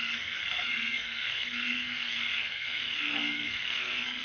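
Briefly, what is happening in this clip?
A night chorus of frogs and insects: a dense, continuous high trilling chorus.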